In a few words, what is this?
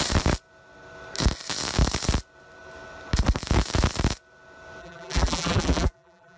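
welding arc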